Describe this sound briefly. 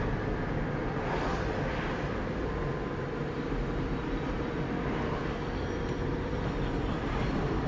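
Car engine and road noise heard from inside the cabin while driving, a steady low hum with a few swells of rushing noise that rise and fade.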